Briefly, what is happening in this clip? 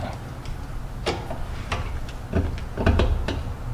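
Scattered metal clicks and knocks as the brake pads and their retaining clip are worked loose by hand in a Lexus IS350 front brake caliper.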